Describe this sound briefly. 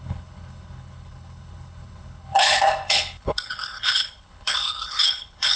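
Kitchenware clinking as food is scraped from a metal bowl and spooned into a ceramic bowl.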